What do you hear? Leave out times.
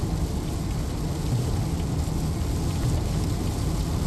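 Steady low rumble of a car driving on a rain-soaked highway, heard inside the cabin: tyre and road noise on wet pavement mixed with rain on the car.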